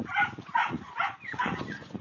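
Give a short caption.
A dog whimpering and yipping in many short, high-pitched cries, over bouts of loud rustling close to the microphone.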